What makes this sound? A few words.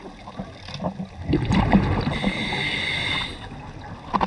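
scuba regulator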